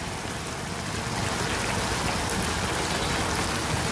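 Masala rice cooking in a pan with freshly added ghee, sizzling and bubbling as it is stirred with a spatula: a steady hiss that swells slightly toward the end.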